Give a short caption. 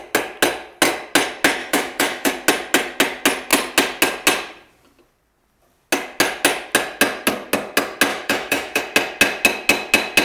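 Small 8-ounce hammer lightly tapping sheet steel held over the edge of a brick chisel, chasing decorative lines into a helmet's ocular piece.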